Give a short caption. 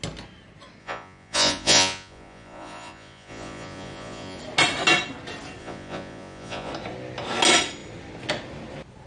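Metal clanks and knocks as a black square steel tube is handled and set into the steel vise of a band saw: a few sharp clanks.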